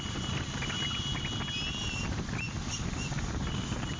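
Motorcycle and scooter engines running in a moving group, with heavy wind buffeting on the microphone as it rides along.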